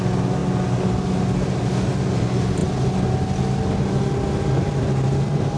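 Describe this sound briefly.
Outboard motor pushing a 22-foot bay boat across open water, running steadily under a constant hiss.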